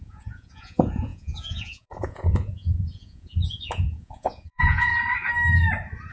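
A rooster crowing once, a held call of about a second starting about four and a half seconds in. Before it, a few sharp knocks as the containers are handled.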